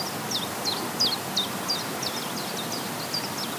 An Sanctoir, Bawnaknockane, Ballydehob, Co. Cork, Ireland - Soundwalk at An Sanctóir on World Listening Day 2021
To celebrate World Listening Day, an annual event since 2010, a soundwalk was organized in the secluded nature reserve at An Sanctóir in the heart of West Cork. Seven participants took their ears for a walk and enjoyed a beautiful afternoon.